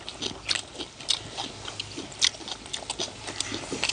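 Close-miked eating sounds: people chewing mouthfuls of egg fried rice, mixed with the clicks and scrapes of spoons digging rice out of a wide metal pan.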